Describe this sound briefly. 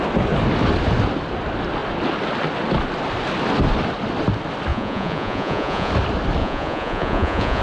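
Whitewater rapids rushing and churning around a kayak as it runs a class II-III creek rapid, with occasional splashes of paddle strokes. Wind and water buffet the microphone.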